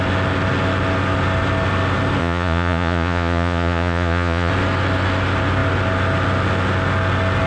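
Steady, unchanging motor drone with a rush of air, from the aircraft carrying the camera in flight.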